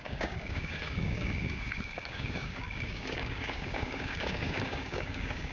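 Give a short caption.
Mountain bike riding fast along a rough dirt forest singletrack: wind rushing over the microphone, tyres rumbling on the dirt, and the bike rattling and knocking over roots and stones.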